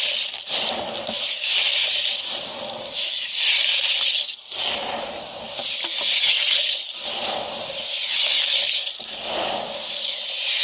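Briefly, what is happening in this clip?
Hands squeezing and stirring crumbled concrete in water in a steel bucket.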